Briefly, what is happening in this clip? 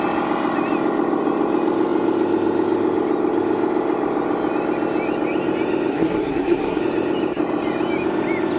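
Radio-controlled model truck or machine running.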